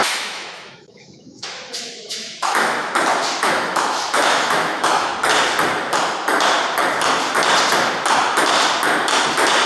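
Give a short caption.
Table tennis balls clicking rapidly off bats and the table during fast play.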